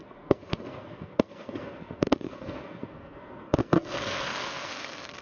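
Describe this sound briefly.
A 49-shot, 30 mm consumer firework battery (cake) firing shot after shot.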